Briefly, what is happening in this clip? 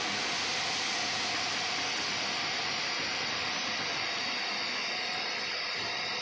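Sawmill band saw running and cutting lengthwise through a large teak log: a loud, steady hiss of the blade in the wood over the running machine.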